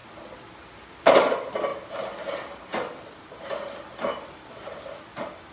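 An 18-inch push reel mower's metal frame, reel and wheels knocking and clattering against a tile floor as it is set down and shifted: one loud knock a little over half a second in, then several lighter knocks.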